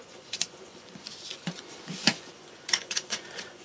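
Cardstock panels and a foam adhesive piece being handled and pressed on a desk: scattered light taps and paper rustles, the sharpest tap a little over two seconds in.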